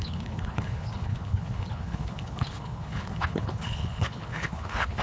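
A baseball smacking into a leather glove once, sharply, about half a second in, then a few lighter knocks and footsteps on a dirt infield near the end, over a steady low rumble.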